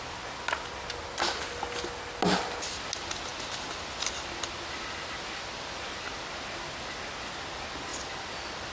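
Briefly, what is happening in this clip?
A few sharp knocks of split wood pieces being handled and set down.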